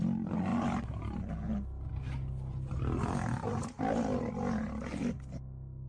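A big cat roaring, several long, deep roars one after another, which stop about a second before the end.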